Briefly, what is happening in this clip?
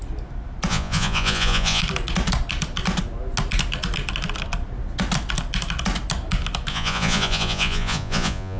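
Computer keyboard being typed on in several bursts of rapid keystrokes, over a low steady hum.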